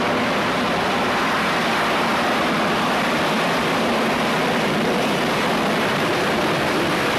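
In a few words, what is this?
jet aircraft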